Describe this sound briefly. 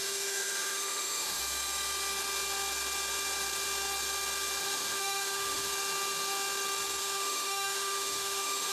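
CNC router spindle screaming at a steady 24,000 RPM, a high whine with a tone near 400 Hz and its overtones, extremely loud.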